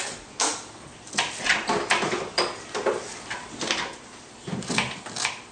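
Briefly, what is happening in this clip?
Kitchen knife chopping on a plastic cutting board: a run of irregular knocks, with some brief clattering of kitchen items.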